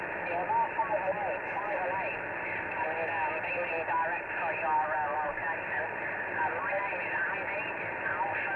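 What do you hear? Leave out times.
A man's voice from a distant 11-metre CB station in England, received by long-distance skip and heard through the receiver's speaker: thin and tinny, carried over a steady bed of static and hiss. The receiving operator calls the signal really good and copies all of it.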